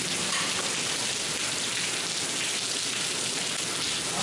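A steady, even hiss like heavy rain, unchanging throughout.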